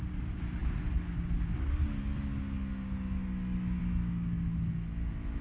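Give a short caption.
1992 Yamaha Vmax 1200's V4 engine through Delkevic slip-on exhausts, running under way on the road.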